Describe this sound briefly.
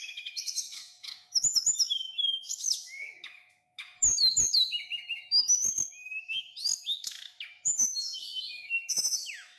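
Male hill blue flycatcher (sulingan/tledekan gunung) singing nonstop: a rapid, varied run of sharp chirps, trills and whistled phrases.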